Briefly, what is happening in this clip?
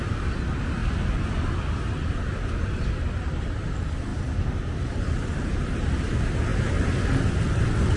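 Street traffic noise.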